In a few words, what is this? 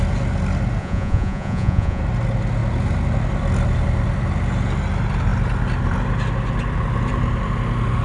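backhoe loader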